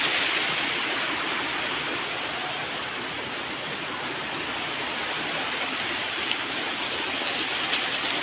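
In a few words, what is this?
water cascade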